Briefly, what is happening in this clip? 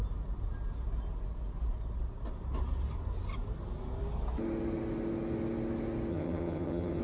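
Steady engine and road rumble inside a moving car.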